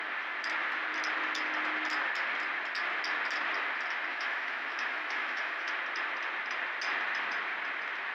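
Steady hiss with a run of faint, irregular ticking clicks, several a second, starting about half a second in.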